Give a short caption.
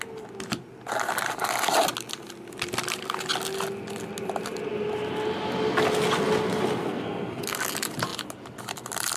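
Plastic shrink wrap crackling and crumpling as it is stripped off a cardboard card box and balled up in the hand.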